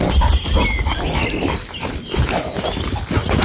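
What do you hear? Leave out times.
Hoofbeats of a saddled horse loping around on grassy dirt, an uneven run of dull thuds.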